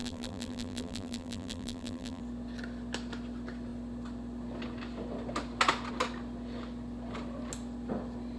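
Red pepper flakes being dispensed from a spice jar over a cooking pot: a rapid, even run of small clicks, about ten a second, lasting a few seconds, followed by a few scattered knocks. A steady low hum runs underneath.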